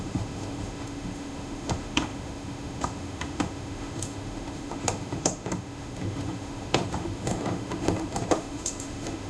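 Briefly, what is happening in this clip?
Scattered small clicks and taps from a Kodak Retina IIIS camera body being handled and its top-plate parts fitted by hand.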